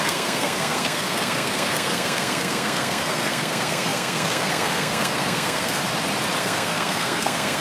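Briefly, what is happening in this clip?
Steady rain falling: an even hiss that does not change, with a few single drops standing out faintly.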